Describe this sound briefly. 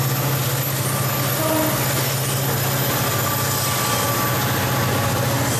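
Two KAI CC205 EMD diesel-electric locomotives hauling a loaded coal train, running with a steady low engine drone over the rumble of wheels and wagons as the train rolls slowly past.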